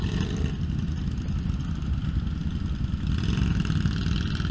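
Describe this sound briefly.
ATV and side-by-side engines idling and revving as the machines push through a flooded mud trail, with water splashing. There are several rising revs.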